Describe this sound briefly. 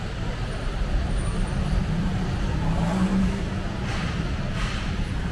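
Urban traffic ambience.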